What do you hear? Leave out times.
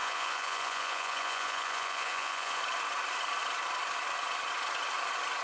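Milling machine running a 3/8-inch end mill, cutting a trough into an aluminum jig block.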